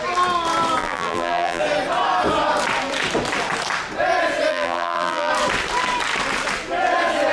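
Small crowd of wrestling fans shouting and chanting together, with bursts of hand clapping partway through.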